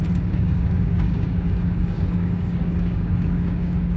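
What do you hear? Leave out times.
Cabin noise of an Airbus A320 rolling out on the runway after landing with its ground spoilers raised.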